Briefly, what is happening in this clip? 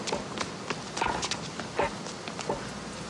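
Tennis rally on a hard court: sharp pops of racquets striking the ball and the ball bouncing.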